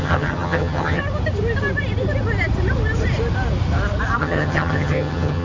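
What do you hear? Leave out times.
Steady low vehicle rumble under people talking.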